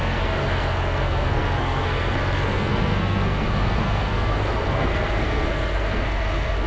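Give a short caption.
Triumph Tiger 1200 motorcycle engine running steadily while riding through town, mixed with a steady rush of wind and road noise.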